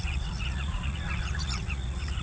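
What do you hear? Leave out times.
Dense chorus of many birds giving short, rapid calls all at once.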